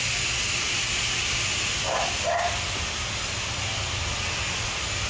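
A dog barks twice in quick succession, about one and a half seconds in, over a steady background hiss.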